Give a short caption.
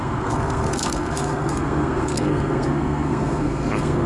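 Soft rustling and scattered light clicks of a shoulder bag being searched and papers handled, over a steady low hum.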